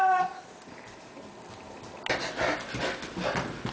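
A person's long, steady held scream cuts off about half a second in. After a brief lull, scuffling and knocking noises of movement start suddenly just past two seconds and run on.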